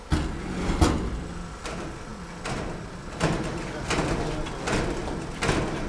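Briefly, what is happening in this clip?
Work on a steel awning: scattered sharp knocks and clanks of sheet-metal trim and panels being fitted.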